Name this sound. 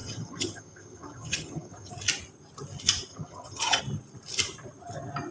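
scissors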